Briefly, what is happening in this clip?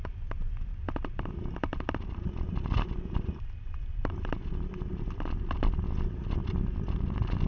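Wind buffeting and road rumble on a bike-mounted camera while riding along a road, with frequent clicks and rattles from bumps and the mount.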